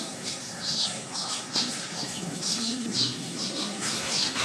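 Small bird chirping repeatedly: short high chirps, two or three a second, in a steady rhythm.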